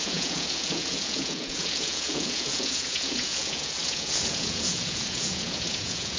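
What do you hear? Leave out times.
Heavy rain falling steadily, with thunder rumbling under it.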